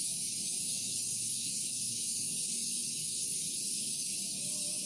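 Steady high-pitched hiss over a faint low rumble, unchanging throughout.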